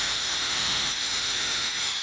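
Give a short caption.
Handheld angle grinder cutting grooves into cast concrete, loud and steady grinding.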